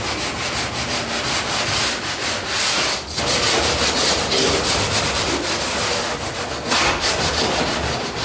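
Hand sanding on a closet door frame: quick back-and-forth strokes of sandpaper rubbing on the trim, easing off near the end.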